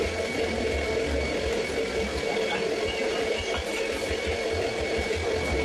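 Steady mechanical hum holding a constant tone, with a couple of light clinks of metal bowls being handled, about four seconds in and again near the end.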